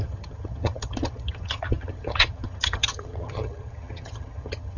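Close-miked chewing of strawberry cream cake: wet mouth clicks and smacks, several a second, over a steady low rumble.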